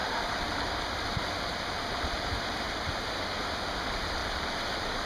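Steady rush of a mountain stream running over rocks, with one brief knock a little under one and a half seconds in.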